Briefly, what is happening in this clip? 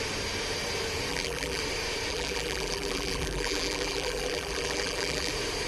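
Loud, steady whir of hundreds of Bitmain Antminer S17 and S19 ASIC miners' cooling fans running together in a closed shipping container, with the container's large exhaust fans running at full speed.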